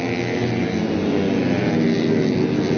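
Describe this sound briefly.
Tuned four-stroke underbone race motorcycles of up to 150 cc running at high revs, several at once. Their engine notes rise and fall again and again, overlapping.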